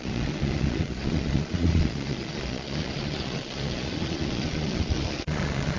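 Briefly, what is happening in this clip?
Outdoor background noise.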